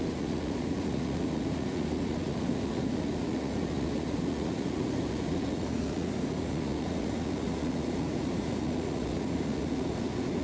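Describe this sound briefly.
Cessna Caravan's single turboprop engine and propeller heard from inside the cabin on approach to landing.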